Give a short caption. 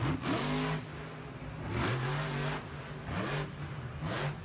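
Monster truck's supercharged V8 engine revving hard over and over during a freestyle run, its pitch rising and falling with each burst of throttle, cut through by sharp cracks.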